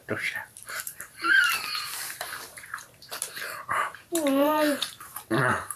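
A child eating sweet popcorn, with small crunching clicks and a brief high squeak about one and a half seconds in. She gives a wavering hummed 'mmm' about two-thirds of the way through and a short 'uh' near the end.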